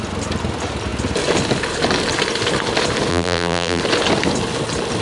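Wind buffeting the handlebar-mounted camera's microphone over the noise of tyres rolling on a wet, rough track. Many small clicks and rattles come from the loaded gravel bike jolting over the surface.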